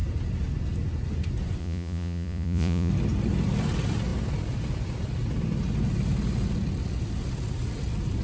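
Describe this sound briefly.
Airbus A380-800 takeoff roll heard from inside the passenger cabin: a loud, steady low rumble of the four jet engines at takeoff power and the wheels on the runway.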